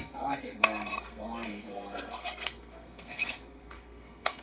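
A spoon scraping and clinking against the inside of a nearly empty metal can of Campbell's tomato soup, clearing out the last of the soup. There are sharp clinks at the start and a quick run of them near the end, with quieter scraping between.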